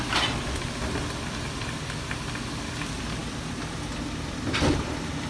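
Steady low hum of room noise, with a sharp click at the start, another just after, and a louder knock about five seconds in.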